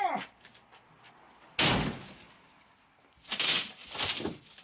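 A sheet of shattered car glass, a broken windscreen-type panel, is slammed and crushed into a plastic wheelie bin. There is one loud crash about two seconds in, then crunching and crackling of breaking glass from about three and a half seconds on.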